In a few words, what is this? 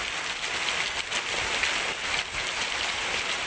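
rain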